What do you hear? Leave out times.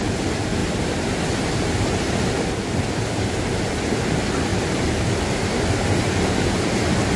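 Steady rushing of water, an even hiss with no distinct drops or splashes.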